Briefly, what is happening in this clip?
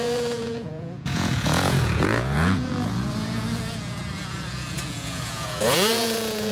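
Motocross dirt bike engines revving up and down as the bikes ride the track and take jumps.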